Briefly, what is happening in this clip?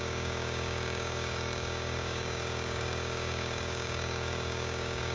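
A tabletop compressor nebulizer running, its small piston compressor giving a constant mechanical hum with a buzzy edge that does not change in pitch or level.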